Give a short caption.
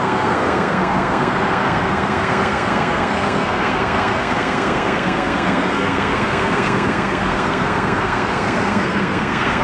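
Steady, even noise of passing vehicles, with no sudden events.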